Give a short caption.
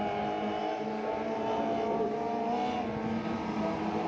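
Several 600cc micro sprint car engines running together on a dirt oval, a loud steady drone whose overlapping pitches drift up and down as the cars circle.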